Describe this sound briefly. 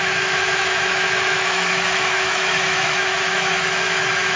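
CNC spindle running steadily with a constant whine as a 1 mm end mill cuts lettering into 4140 alloy steel, over an even hiss of mist coolant spray.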